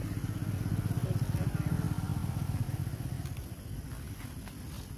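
Low engine rumble of a passing motor vehicle, growing louder over the first second or two and fading away after about three seconds.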